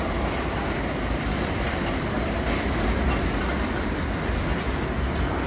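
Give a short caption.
Articulated low-floor Artic tram running past on street track: a steady rumble of wheels on rail and traction motors.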